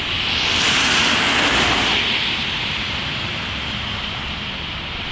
Sound effects > Vehicles
Car00059024CarSinglePassing
Sound recording of a single car driving down a road. The recording was made on a rainy, winter day. The segment of the road the recording was made at was in an urban environment without crosswalks or streetlights. Recorded at Tampere, Hervanta. The recording was done using the Rode VideoMic.
drive, car, automobile, field-recording, rainy, vehicle